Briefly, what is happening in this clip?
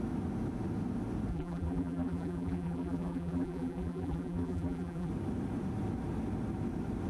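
Steady cabin noise inside a Boeing 737-800: the CFM56-7B engines and airflow make an even low rumble with a faint steady hum.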